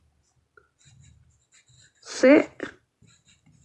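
Pencil writing faintly on notebook paper, with one short spoken syllable a little past halfway through.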